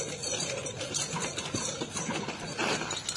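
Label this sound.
nunchucks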